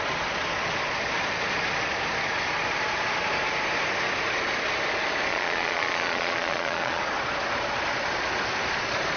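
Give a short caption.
Diesel engines of parked semi trucks idling.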